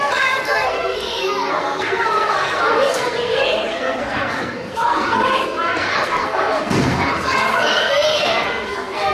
Soundscapes > Indoors
5- Vozerio crianças brincando na escola - Kids playing on school (brazilian portuguese)
Áudio gravado no Colégio Objetivo de Botafogo, na cidade do Rio de Janeiro (Rua Álvaro Ramos, n° 441) no dia 6 de outubro de 2022. Gravação originalmente feita para o documentário "Amaro: O Colégio da Memória", sobre o vizinho Colégio Santo Amaro, que fechou durante a pandemia. Crianças brincando e conversando, relativamente perto do microfone. Vozes de adultos (inspetores) aparecem ocasionalmente e há uma faxineira varrendo o chão. No final, falo que foi gravado no lugar onde as crianças estavam lanchando. Foi utilizado o gravador Zoom H1N. // Audio recorded at the Objetivo School in the Botafogo neighborhood, in Rio de Janeiro, on the october 6th, 2022. Recording originally made for the brazilian documentary feature film "Amaro: The School in Our Memory", which tells the story of the Santo Amaro School, also located in Botafogo, but closed during the pandemic. Children playing and talking, relatively close to the microphone.